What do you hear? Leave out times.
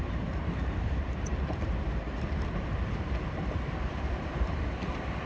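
Steady road and engine noise heard inside a car cruising at highway speed, its tyres running on the concrete bridge deck.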